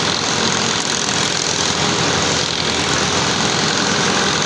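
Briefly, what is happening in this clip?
Steady, loud industrial machinery noise in a blast furnace cast house: an even wash of noise with a faint steady hum underneath, unchanging throughout.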